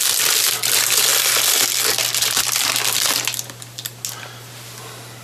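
Plastic wrapping crinkling and rustling as a lump of polymer clay is handled, for about three and a half seconds. Then it goes quiet except for a couple of faint clicks.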